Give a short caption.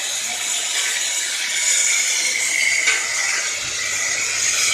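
Milk boiling in open steam-jacketed mawa kettles: a steady hiss of steam and bubbling, with a couple of brief knocks.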